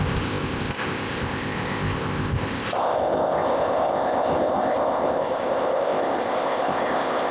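A steady rushing noise with a faint low hum, then, about three seconds in, a small rocky creek running, louder and steady.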